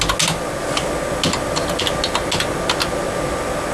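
Typing on a computer keyboard: faint, irregular key clicks, a handful at a time with short pauses between.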